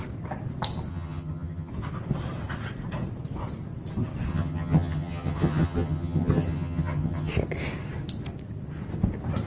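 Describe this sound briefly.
Two dogs play-fighting on a fabric-covered couch: panting and scuffling.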